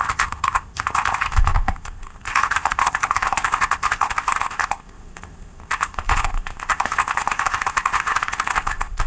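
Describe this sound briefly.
Continuous fast typing on an ai03 AEK Lunar keyboard with lubed, tape-modded Alps Salmon switches and Apple Extended Keyboard II keycaps: a dense stream of thocky key clacks.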